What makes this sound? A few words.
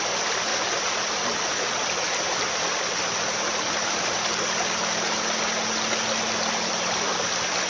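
stream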